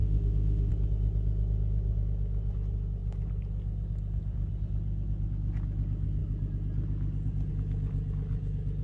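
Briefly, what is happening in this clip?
Nissan 350Z's 3.5-litre V6 heard through an Invidia Gemini dual-tip exhaust.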